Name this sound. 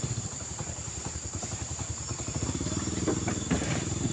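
engine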